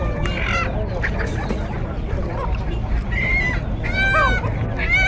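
Caged poultry calling: a series of loud honking calls, three of them close together in the second half and the loudest near the end, over a steady background of birds and bustle.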